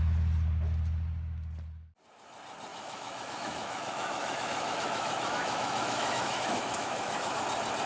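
A Ural truck's diesel engine running with a deep, steady hum, fading out about one and a half seconds in. After a brief gap, a steady, noisy rumble of a tracked bulldozer's machinery builds slowly.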